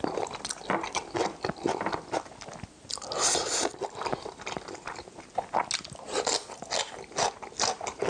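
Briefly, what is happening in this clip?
Close-miked eating of seafood jjajang noodles: wet chewing with rapid lip smacks and clicks all through.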